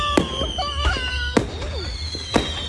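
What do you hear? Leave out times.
Fireworks going off.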